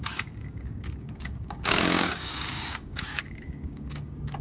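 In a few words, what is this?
impact wrench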